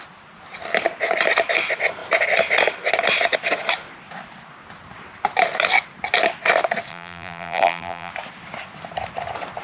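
Light plastic clicks and knocks as a new cartridge oil filter element is handled and fitted into its plastic housing cap, lining up the two flat tabs. They come in two spells of quick clatter, the first just after the start and the second past the middle.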